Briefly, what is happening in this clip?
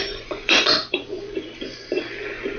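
Steel hand tools and tractor front-axle parts clinking and knocking on a metal workbench: a string of sharp metallic clanks, a few of them ringing briefly.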